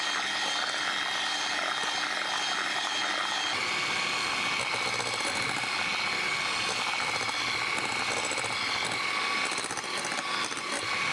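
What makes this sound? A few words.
hand mixer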